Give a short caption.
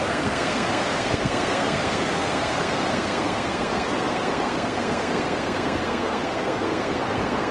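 Flood-swollen river rushing over rocks and debris, a steady loud rush of water.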